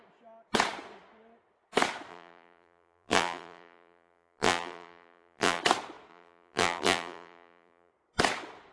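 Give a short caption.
Springfield Armory Echelon pistol being fired.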